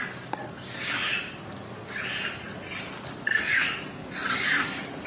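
A dog barking in the distance as it passes by, short barks coming about once a second.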